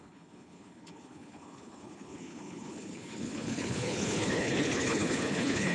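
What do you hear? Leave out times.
A freight train of covered sliding-wall H wagons, hauled by an FS E652 electric locomotive, runs through the station on the near track.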